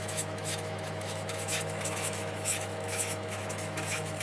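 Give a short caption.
Felt-tip marker writing on paper: a run of short scratchy strokes as letters are written, over a faint steady hum.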